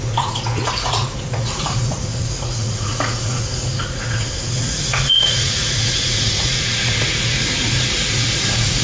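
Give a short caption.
Water poured from a plastic bottle into a tall glass of ice: a steady pouring hiss.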